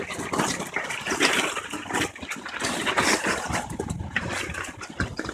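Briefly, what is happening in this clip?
Pebbles crunching and scraping under an overturned SUV as a tow rope pulls it back up onto its wheels, an irregular run of clicks and grinding.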